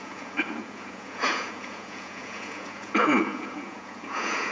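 A man breathing and sniffing close to a microphone between sentences, with a short throat sound about three seconds in.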